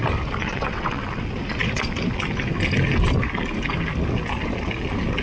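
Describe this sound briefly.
Mountain bike rolling fast downhill over rough trail: a rushing tyre-and-air noise, with many small rattles and knocks from the bike over bumps, growing louder as it gathers speed.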